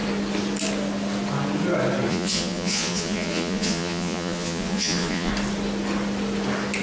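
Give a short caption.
Eating by hand: scattered sharp clicks and smacks from chewing and from fingers mixing rice on a steel plate, over a steady low hum.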